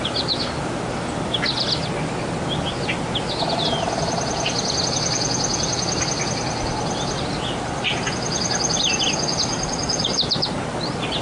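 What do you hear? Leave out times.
Woodland songbirds.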